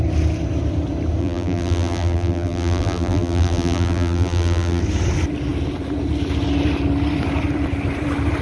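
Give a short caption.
A small fishing boat's motor running steadily underway, with wind buffeting the microphone and water rushing past.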